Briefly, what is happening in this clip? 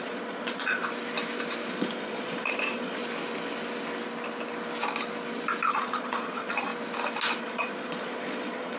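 Chinese mantis chewing on a wolf spider: faint, irregular crunching clicks.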